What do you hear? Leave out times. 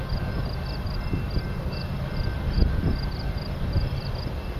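Crickets chirping in short, quick, evenly repeated pulses over a steady low rumble.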